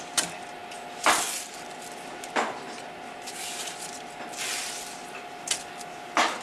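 Double-sided tape being pulled off its roll, peeling off in about half a dozen short ripping bursts as strips are laid on a wooden board. Under it runs a faint steady high hum that stops near the end.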